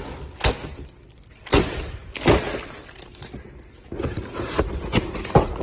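A corrugated cardboard box being cut and pulled open by hand: four sharp cracks in the first few seconds, then cardboard flaps scraping and rustling from about four seconds in.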